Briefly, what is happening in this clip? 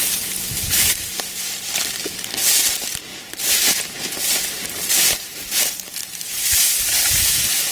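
Close rustling and crackling of reed mulch and chicken wire being handled and pulled off a garlic bed, uneven throughout, with a few sharp clicks.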